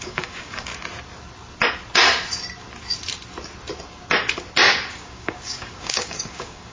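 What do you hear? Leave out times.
Flintknapping on a stone Clovis point with an ivory punch.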